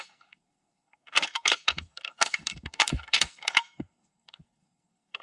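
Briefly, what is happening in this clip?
Crunching and rustling of someone moving about in snow, in irregular clusters of crackles with short silent gaps.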